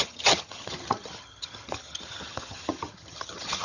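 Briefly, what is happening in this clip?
Yellow padded paper mailer envelope crinkling and tearing as it is slit with a knife and pulled open by hand, in irregular crackles.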